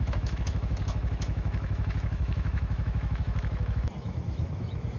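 Small motorcycle engine running as it is ridden along a dirt road, with a steady, even firing pulse. About four seconds in the engine note drops and gets quieter, as if the throttle is eased off.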